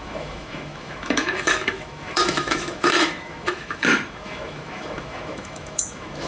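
A stainless steel tea infuser clinking and knocking against a glass teapot as it is handled and fitted back inside. There are several sharp clinks in the first half, the loudest about three and four seconds in, and one light tick later on.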